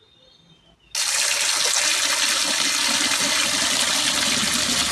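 A stream of water pouring into a terracotta bowl as green chillies are rinsed under it, starting suddenly about a second in and running steadily after that.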